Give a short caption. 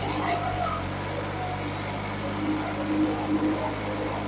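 New Holland 3630 tractor's diesel engine, fitted with a modified fuel-injection pump and turbo, running steadily under load while pulling a disc harrow through soil.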